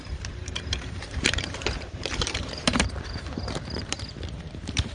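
Irregular clicks and knocks from a fire extinguisher being handled as its safety pin is pulled from the handle.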